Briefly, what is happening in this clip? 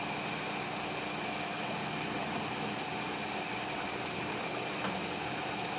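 Ore slurry rushing and swirling as it pours from a spiral concentrator's chute into its round collecting tub, over a steady machine hum.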